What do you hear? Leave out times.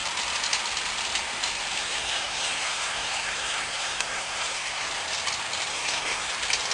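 Model trains running on a model railway layout: a steady crackly hiss of small wheels and motors on the rails.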